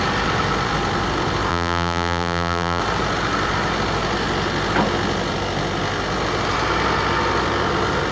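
Ilyushin Il-86VKP (Il-80) taxiing, its four Kuznetsov NK-86 turbofans running at low power: steady engine noise with a faint whine in the second half and a single brief tick about halfway through.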